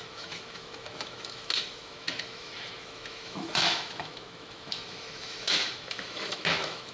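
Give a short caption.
Irregular clicks and knocks of a computer optical disc drive's metal casing and plastic tray being handled and turned over on a wooden table.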